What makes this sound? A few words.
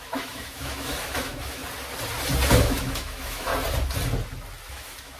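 bubble wrap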